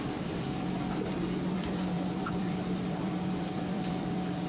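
SMRT C151 train pulling away from the platform: a steady low hum from the traction equipment sets in about a second in, over the rumble of the carriage, with a few faint clicks and knocks.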